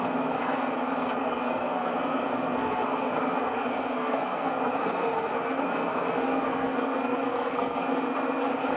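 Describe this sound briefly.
Speedway Sixes race car's six-cylinder engine, heard from inside the cockpit, running hard at racing speed, its pitch dipping and rising gently as the car goes round the dirt oval.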